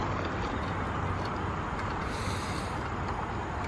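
Steady rumble of road traffic from a nearby motorway, with wind on the microphone.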